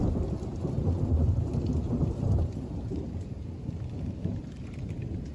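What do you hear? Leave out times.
Loud thunderclap over steady heavy rain.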